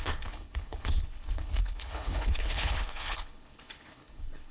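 Cardboard box of baseball card packs being opened by hand, its packs pulled out and set down on the table: rustling cardboard and pack wrappers with several knocks and dull thuds. The noise dies down in the last second and a half.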